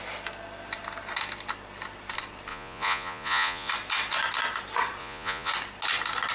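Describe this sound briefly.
Irregular small clicks, taps and rattles of hand work on an air compressor's electric motor: plastic and metal parts of a replacement safety switch and its wiring being fitted and fastened. The clicks come in bunches.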